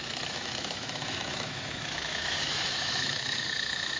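A motor vehicle engine idling steadily, slowly growing louder, with a faint steady high whine joining about halfway through.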